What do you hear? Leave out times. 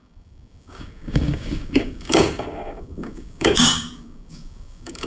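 The ignition key switch is turned and the train horn's 12-volt air solenoid valve clicks as it fires, several sharp clicks spread out with quiet between. The solenoid is opening on only about 0.06 volts leaking into the fuse box from the switch panel, a wiring fault.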